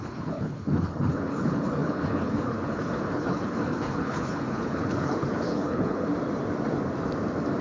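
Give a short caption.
Running noise of an R160 subway car heard from inside at speed.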